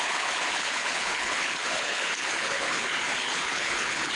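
Congregation applauding steadily, a dense even clapping from a large crowd in a big hall.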